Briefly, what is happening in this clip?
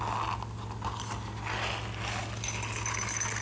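Hands handling a silicone watermelon coin purse and scattering small clay watermelon slices onto slime in a glass bowl.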